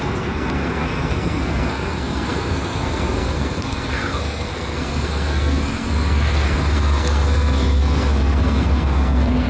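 Road traffic passing: a low rumble that grows louder about five and a half seconds in and eases near the end.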